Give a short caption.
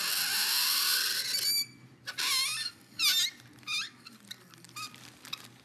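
Metal spoon pressed onto dry ice and squealing as the dry ice turns to gas against the warmer metal and sets it vibrating.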